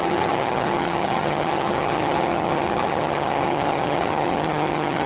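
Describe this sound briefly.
Loud, steady running noise inside a 413-series electric train's motor car (MoHa 412) at speed: wheels and running gear on the rails with a traction-motor hum. The hum sinks slowly in pitch, a sign of the train gradually losing speed.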